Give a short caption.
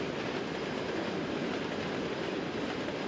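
A long freight train of hopper wagons rolling past, making a steady rumble of wheels on rail that holds even throughout.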